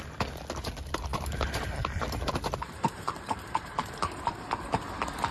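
Horse's hooves clopping at a steady walking rhythm under a rider, first duller on rocky desert ground, then crisper, sharper clicks on concrete pavement from about halfway in.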